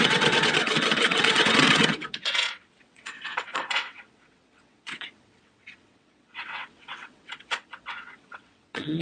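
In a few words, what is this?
sewing machine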